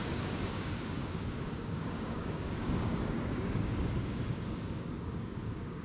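Wind buffeting the microphone over the steady wash of waves.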